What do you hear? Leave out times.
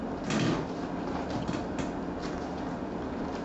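Thin pages of a Bible being turned and handled.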